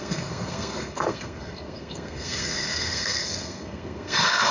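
A woman breathes in softly, then lets out a heavy sigh near the end, with a faint tap about a second in.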